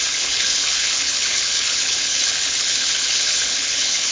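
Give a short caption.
Mahi-mahi fillets sizzling in browned butter in a stainless steel pan.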